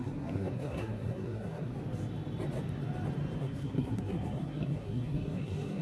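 A pen scratching faintly on ruled notebook paper as words are written out by hand in cursive, over a low steady hum.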